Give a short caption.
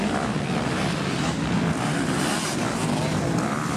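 Several motocross bikes racing together, their engines revving hard, the pitch rising and falling as riders work the throttle over the jumps.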